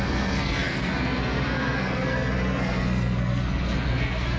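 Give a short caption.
Road traffic dominated by heavy diesel trucks passing close by, with a steady rumble of engines and tyres.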